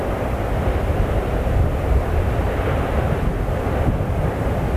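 Fagradalsfjall volcano erupting: a loud, steady, low-pitched rushing noise with no separate blasts or bangs.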